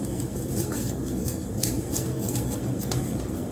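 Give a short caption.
Hands pressing and spreading oiled pizza dough out in a steel plate: faint soft pats and scattered light clicks, over a low steady background hum.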